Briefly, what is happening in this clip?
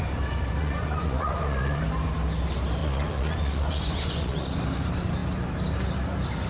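Orange-chinned parakeet calls.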